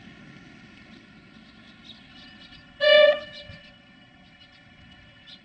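Duewag BR628 diesel railcar sounding one short horn blast a little over three seconds in, over the low steady running of its diesel engine.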